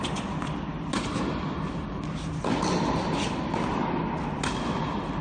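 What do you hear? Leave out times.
Tennis rally on an indoor hard court.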